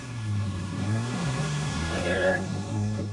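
Taxi van's engine running as the van drives, a steady low engine note that fades out near the end.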